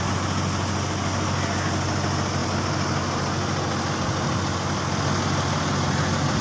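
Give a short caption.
Heavy diesel engines of an asphalt paver and a dump truck running steadily, a constant low drone that does not change.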